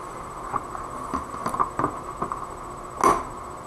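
Light rustling and small clicks from handling papers in a clear plastic storage box, then one sharp plastic snap about three seconds in as the box's lid is shut.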